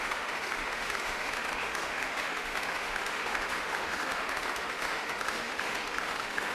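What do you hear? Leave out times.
Concert hall audience applauding, breaking out at once and holding steady.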